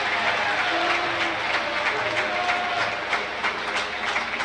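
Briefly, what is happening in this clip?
Gymnasium crowd cheering and shouting at a basketball game.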